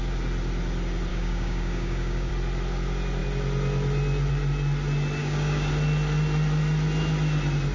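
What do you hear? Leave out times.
Toyota Noah's engine running with the CVT in drive, a steady low hum.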